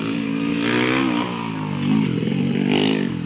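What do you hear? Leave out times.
Honda XRM underbone motorcycle's single-cylinder four-stroke engine revving hard round a dirt motocross track. The engine pitch rises and falls over and over as the throttle is opened and shut.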